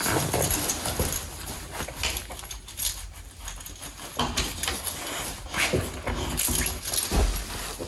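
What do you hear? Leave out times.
Labrador puppy tussling with a knotted cloth toy on a cushioned dog bed: irregular rustling, scuffling and mouthing noises as she works at the knot.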